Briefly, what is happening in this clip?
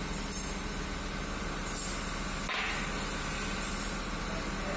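Steady shop hum with a couple of sharp clicks from the wrench on the oil pan drain plug.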